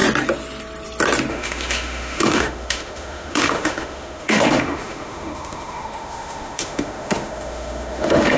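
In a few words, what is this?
toy sink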